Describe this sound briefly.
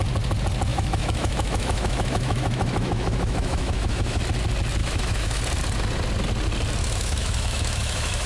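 A line of vintage farm tractors driving past one after another, their engines running steadily, the sound swelling as each one passes close.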